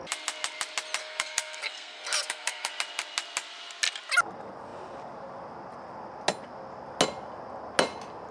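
Hand hammer striking hot leaf-spring steel on an anvil. A quick run of blows, with the metal ringing between them, lasts about four seconds. After a short pause come four single blows, a little under a second apart.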